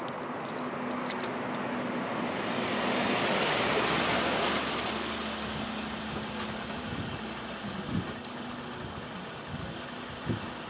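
A pickup truck driving up and stopping: its engine and tyre noise swells to a peak about three and a half to four and a half seconds in, then eases to a steady low hum. Scattered low thumps follow in the second half.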